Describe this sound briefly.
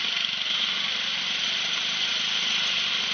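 Go-kart engines running steadily at racing speed, heard from on board one kart with other karts close ahead.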